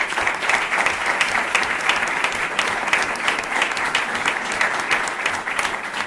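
Audience applauding: many people clapping steadily and densely throughout.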